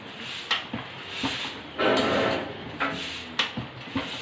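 Manual jack of a forage-baling press being pumped by its long lever: a series of metal clanks and knocks, roughly one every half second, with a louder noisy stretch about two seconds in.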